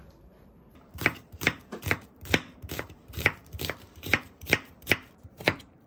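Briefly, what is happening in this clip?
Chef's knife chopping vegetables on a wooden cutting board.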